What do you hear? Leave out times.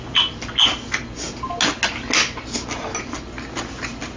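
Close-miked eating sounds: quick wet chewing and lip-smacking on a mouthful of fried rice, mixed with metal chopsticks clicking against the dishes.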